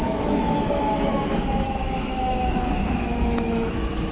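Meitetsu 9500 series electric train running, heard from inside the car: steady rumble of the wheels and running gear, with the thin whine of the traction motors and inverter slowly falling in pitch as the train slows. A single sharp click about three seconds in.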